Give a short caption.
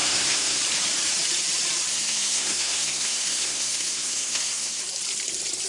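Water gushing from a broken water tank and pouring down into a car's cabin, splashing over the driver.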